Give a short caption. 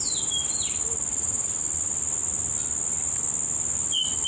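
Steady high-pitched drone of insects such as crickets.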